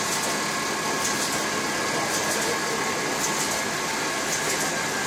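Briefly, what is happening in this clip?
A rebuilt Turing-Welchman Bombe running as it searches through Enigma rotor settings. Its electric motor drive and rotating drums make a steady mechanical clatter and whirr.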